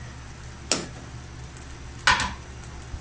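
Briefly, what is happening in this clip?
A metal spoon scraping and knocking against a non-stick wok as chicken gizzards are stirred in their juices: irregular strokes.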